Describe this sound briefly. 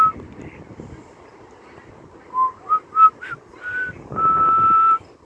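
A person whistling two short phrases, each a quick run of notes climbing in pitch that ends in a long held note.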